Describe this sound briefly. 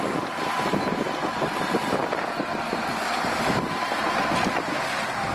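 Loaded dump truck's diesel engine running steadily as the truck moves slowly over rough ground.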